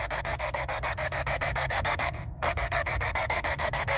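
Spirit box (ITC research device) sweeping through radio stations, its speaker putting out choppy static at about ten bursts a second. The static cuts out briefly a little past halfway, then carries on.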